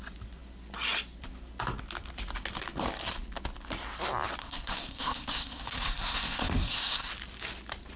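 Clear plastic shrink wrap being torn and peeled off a cardboard trading-card box, crackling and crinkling in irregular bursts, with one sharp thump about two-thirds of the way through.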